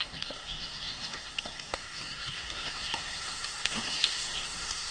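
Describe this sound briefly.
Breaded shrimp deep-frying in a wok of hot oil.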